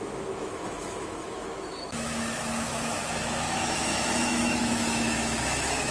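Hum of a city bus riding along, then a CNG-powered transit bus driving past at close range, its engine running with a steady drone and a high whine. The engine note drops near the end.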